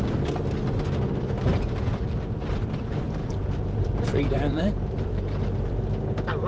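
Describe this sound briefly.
Engine and road noise heard from inside a vehicle's cab as it drives slowly along a narrow lane, steady throughout with a few brief knocks and rattles.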